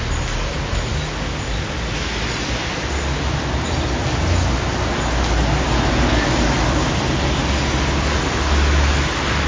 Maribor, Slovenia - urban rain with birds
seeking shelter from the rain, i found myself in the covered entryway at the back of an apartment building, slightly away from the main road and it's wall of traffic noise. as the rain subsided a few birds began exclaiming their relief at it's end.
26 August 2012, 12:48